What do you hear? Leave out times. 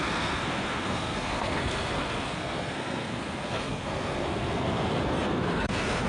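Ocean surf washing through shallow, foamy water, the rush swelling and easing.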